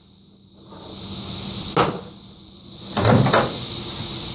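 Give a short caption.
A few separate clicks and knocks of a metal fork and a ceramic bowl being handled on a glass stovetop.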